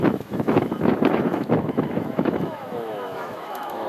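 Aerial fireworks shells bursting in a quick series of bangs, several a second, easing off after about two and a half seconds, with spectators' voices mixed in.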